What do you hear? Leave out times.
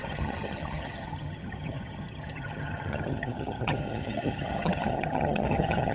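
Underwater scuba breathing heard through a camera's waterproof housing: the bubbling rush of exhaled air from a diver's regulator.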